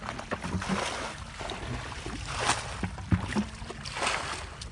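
Water splashing again and again as a bucket scoops and throws it out of a shallow muddy pool, one splash every second and a half or so, over a low rumble.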